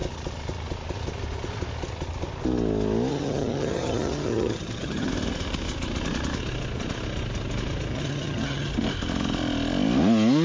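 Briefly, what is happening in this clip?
KTM EXC 300 TBI two-stroke dirt bike engine being ridden off-road, its revs rising and falling over and over with the throttle.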